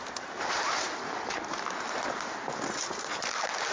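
Footsteps through dry, matted grass and fallen twigs, with irregular crackling and snapping of brittle stems underfoot, thickest near the end.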